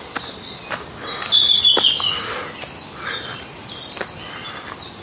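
Small birds singing, a mix of quick high-pitched chirps and trills overlapping throughout, with a few faint clicks.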